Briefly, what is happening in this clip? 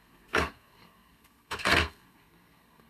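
Scattered clicks and knocks of grinder parts being handled in a tub of soapy water.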